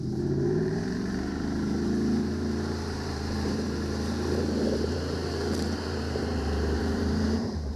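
Range Rover P38's 4.6 V8 working hard through its custom exhaust as it climbs a rutted mud track: the revs rise in the first second, hold under load with small surges, then drop off near the end.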